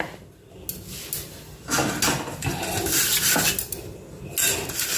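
Kitchen handling sounds: light clinks and soft scraping of containers and utensils on a counter, ending in one sharp click a little over four and a half seconds in, the loudest sound here.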